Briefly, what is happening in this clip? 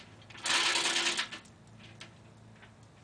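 Manual chain hoist being hauled by its hand chain in four spurts, the chain rattling and clattering through the hoist as it takes up the weight of a heavy metal lathe. A short burst comes first.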